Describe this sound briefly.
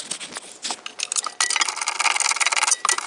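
Metal hand tools clinking and scraping.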